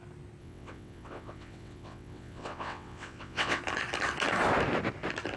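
Handling noise: a crinkling, crackling rustle close to the microphone that starts about two and a half seconds in and lasts about three seconds. A few faint clicks come before it.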